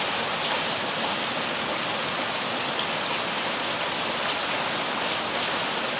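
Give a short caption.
Heavy rain falling steadily on broad leaves, potted plants and a wet paved yard, an even hiss of rain with a few brief louder ticks of single drops.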